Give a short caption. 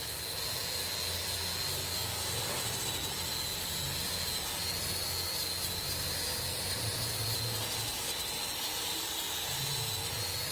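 DeWalt angle grinder grinding the flux-core weld bead on a steel column splice: a steady high motor whine over the hiss of the disc on steel.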